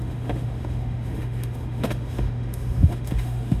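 A few faint clicks and taps as a plastic-bodied fuel injector and its O-ring are handled against a metal fuel rail, over a steady low hum.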